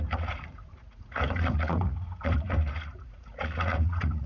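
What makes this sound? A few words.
water splashing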